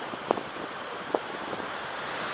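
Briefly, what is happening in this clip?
Airflow in paragliding flight buffeting an action camera's microphone: a steady rushing hiss with frequent sharp crackles and knocks from gusts hitting the mic.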